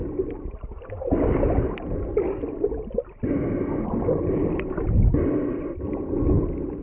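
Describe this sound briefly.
Underwater sound picked up by an action camera in its waterproof housing.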